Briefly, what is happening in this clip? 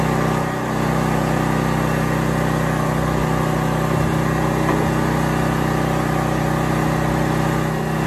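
Small portable engine generator running steadily.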